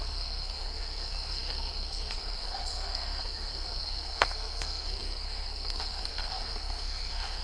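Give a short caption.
Rainforest morning ambience.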